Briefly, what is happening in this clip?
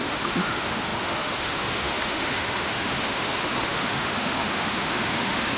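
Small waterfall and shallow stream running over rocks: a steady rush of water.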